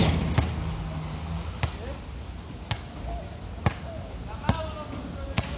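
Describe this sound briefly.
A basketball bouncing on an outdoor hard court.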